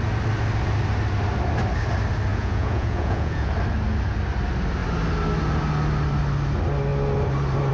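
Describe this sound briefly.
1979 Mazda RX-7 race car's rotary engine under hard acceleration, its pitch climbing through the gears.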